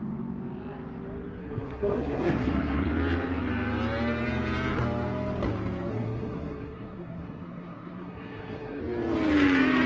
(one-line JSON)
{"title": "Donington Park Circuit, Derby, United Kingdom - British Motorcycle Grand Prix 2004 ... free practice ...", "date": "2004-07-23 10:20:00", "description": "British Motorcycle Grand Prix 2004 ... free practice ... part two ... one point stereo mic to mini disk ...", "latitude": "52.83", "longitude": "-1.38", "altitude": "94", "timezone": "Europe/London"}